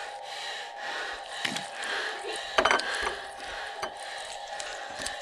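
A steady grating, scraping noise with a few sharp clicks or knocks, the loudest about three seconds in and another near the end.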